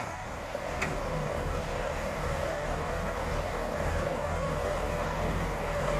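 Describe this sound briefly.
JCB 3DX backhoe loader's diesel engine working under load as the front bucket is driven into a soil heap, louder at higher revs.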